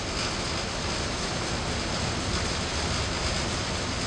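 Staten Island Ferry under way: a steady, loud rumble and rush of engine drone, water and wind.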